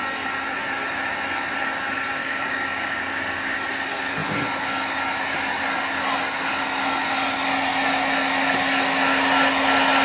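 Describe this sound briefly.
Handheld electric heat gun running steadily: a blowing fan noise with a steady hum and a faint whine.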